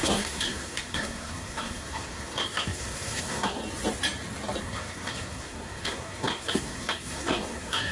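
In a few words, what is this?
wok frying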